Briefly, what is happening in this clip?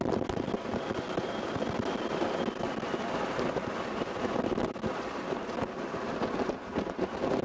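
Strong storm wind buffeting the camcorder's microphone.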